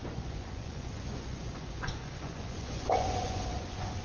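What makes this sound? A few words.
hiss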